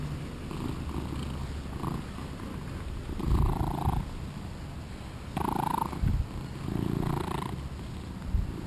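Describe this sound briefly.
British Shorthair cat purring steadily close to the microphone.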